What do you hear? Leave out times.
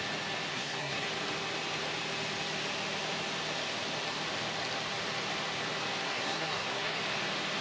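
A John Deere 8310R tractor's engine running steadily as it drives the grain cart's unloading auger, under an even hiss.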